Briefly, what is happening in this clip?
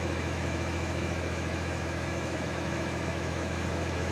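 A large engine running steadily at idle.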